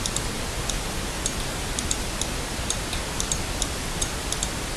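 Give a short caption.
Computer mouse clicking repeatedly at an uneven pace, over a steady background hiss.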